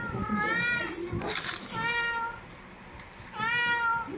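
Domestic cat meowing repeatedly as she plays with her toys: three drawn-out calls, each rising then falling in pitch, about a second and a half apart. There is a brief scratchy noise between the first two.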